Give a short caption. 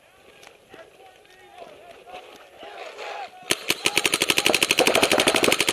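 Paintball markers firing rapid streams of shots in a close exchange of fire.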